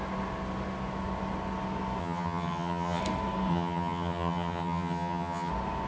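A steady machine hum with several constant tones, broken by two faint clicks, one about halfway through and one near the end.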